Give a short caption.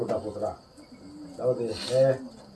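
A person speaking in short phrases.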